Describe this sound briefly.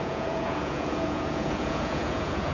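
Diesel engine of a Hitachi Zaxis 350 excavator running under load while it loads a dump truck, with a few clanks and knocks of soil and rock landing in the truck's steel tipper body.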